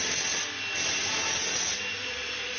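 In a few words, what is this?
demolition hammer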